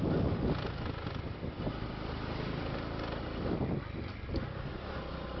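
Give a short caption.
Small motorbike engine pulling uphill.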